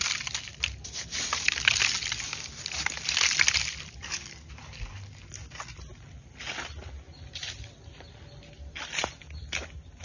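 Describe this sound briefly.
Footsteps crunching on dry leaves and bare soil.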